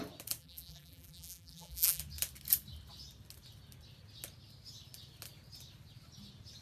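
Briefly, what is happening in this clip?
Small wood fire in a bucket stove crackling, with sharp pops now and then and a few louder snaps.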